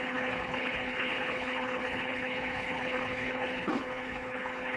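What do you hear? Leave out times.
Two-way radio's loudspeaker hissing with static between transmissions, over a steady hum.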